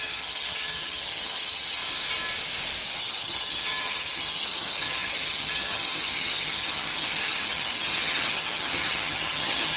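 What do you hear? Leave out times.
Shay geared steam locomotive moving slowly with its cylinder cocks open, venting steam in a steady hiss.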